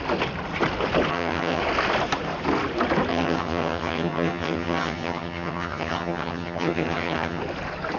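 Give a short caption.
Paddle strokes splashing repeatedly and water rushing along the hull of a one-person outrigger canoe paddled at a steady cruise, over a constant hiss of wind and sea.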